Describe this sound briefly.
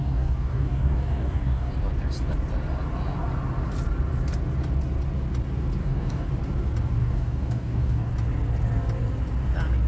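Vehicle engine and road rumble heard from inside the cabin while driving, a steady low drone.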